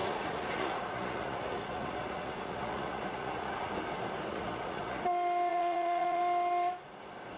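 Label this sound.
train horn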